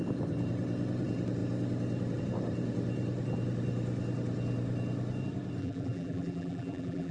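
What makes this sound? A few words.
engine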